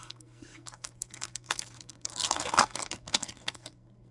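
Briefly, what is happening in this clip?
Clear plastic shrink wrap and card pack wrappers crinkling and tearing as a hockey card hobby box is unwrapped and its packs are torn open.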